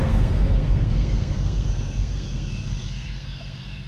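Birds chirping, a run of short falling whistles in the second half, over a low rumble that fades away. A thin, steady high tone sounds through the middle.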